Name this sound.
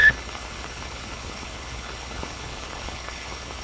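film hiss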